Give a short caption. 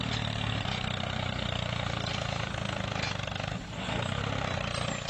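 A tractor engine running steadily at a low, even idle-like pitch, as the mini tractor drags its cultivator through mud.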